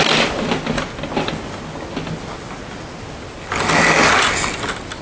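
Small electric motor of a model steam locomotive buzzing twice in short bursts, once right at the start and again about four seconds in, as a hand nudges the engine along the track. The engine is running poorly, and the owner thinks it may be overdue for a service.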